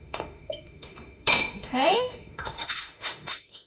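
A spoon clinking against a bowl while sauce ingredients are measured in: a few light taps, a sharper knock about one and a half seconds in, then a quick run of light clinks near the end.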